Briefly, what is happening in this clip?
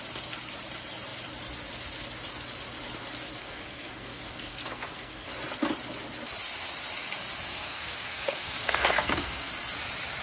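Water streaming down plastic rain-gutter channels with a steady rushing hiss, broken by a few sharp knocks of wooden balls striking the gutters as they ride the flow.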